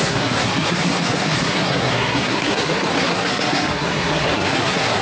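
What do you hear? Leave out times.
A freight train of enclosed autorack cars rolling past: a steady rumble of steel wheels on rail.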